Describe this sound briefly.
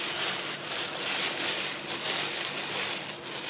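Thin disposable plastic gloves crinkling and rustling as hands knead and roll a soft ball of glutinous-rice mooncake dough.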